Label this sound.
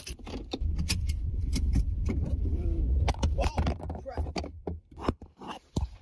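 car engine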